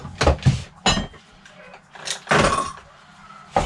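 Knocks and a scraping rattle from the old wooden window casing and sash being worked by gloved hands. There are a few sharp knocks in the first second, a longer scrape around the middle and another knock near the end.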